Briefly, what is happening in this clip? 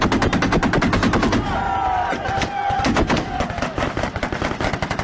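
Automatic gunfire in long, rapid, near-continuous bursts.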